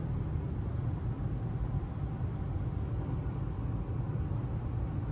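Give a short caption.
Steady low engine and tyre noise inside the cabin of a Citroën C3 1.0 with a three-cylinder engine, cruising at highway speed of about 130 to 140 km/h.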